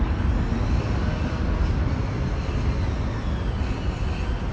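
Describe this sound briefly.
BNSF manifest freight train passing, a steady low rumble of rolling cars with faint wavering high tones above it.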